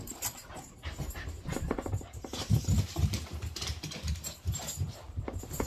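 Labradoodle close by making soft dog sounds, mixed with rustling and clicking as a nylon puffer jacket is handled and zipped.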